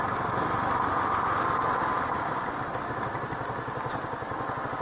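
Yamaha R15 v3's single-cylinder engine running at low road speed, with an even pulse; it eases off a little after about three seconds. A few light clicks come between about one and two and a half seconds in.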